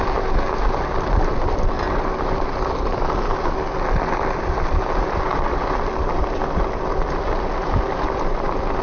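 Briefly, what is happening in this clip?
Lectric e-bike tyres rolling over a dusty dirt road, a steady crackling patter of grit under the wheels with wind and rumble on the helmet or chest-mounted camera.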